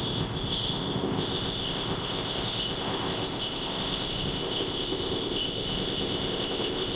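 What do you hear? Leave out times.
Slow-moving rail train of flatcars loaded with welded rail, rolling past with a low rumble. Over it runs a steady high-pitched squeal from the rail rollers as the rail slides over them, a sign that the rollers need maintenance.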